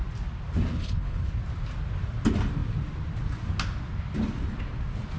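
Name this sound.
footsteps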